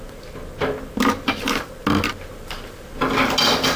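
A wooden ruler and a pair of scissors being picked up and cleared off a tabletop: a few light knocks and clicks, the loudest about two seconds in, then some scraping and rustling near the end.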